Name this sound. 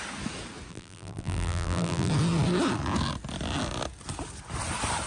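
zipper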